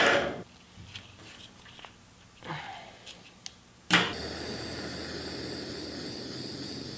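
A brief loud rustle at the start, then a few faint clicks of small tools. About three and a half seconds in, a handheld butane torch lights with a sharp click and settles into a steady hiss of its blue flame.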